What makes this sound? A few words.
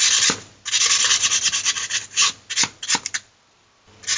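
scraping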